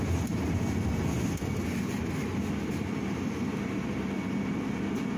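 Cabin noise inside an Ursus CS12E battery-electric city bus under way: a steady low rumble of tyres and road, with a faint high steady tone above it.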